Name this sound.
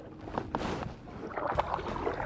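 kayak paddle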